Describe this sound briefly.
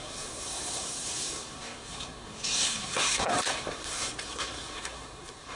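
Paper-and-cover rustling and rubbing as a colouring book is handled.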